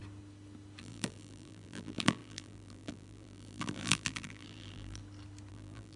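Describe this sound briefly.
Scattered light plastic clicks and short scrapes as a netbook keyboard is worked and pressed back into its frame, a few sharper snaps among them, over a steady low hum.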